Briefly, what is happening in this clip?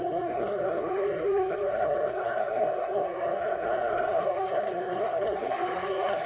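Steam whistle of steam locomotive C58 239, sounding several pitches at once.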